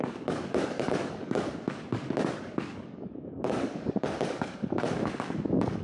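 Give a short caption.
VOLT! Pryzm 20-shot firework battery firing shot after shot: sharp bangs of the tubes launching and their shells bursting, in quick succession. They thin out with a short lull.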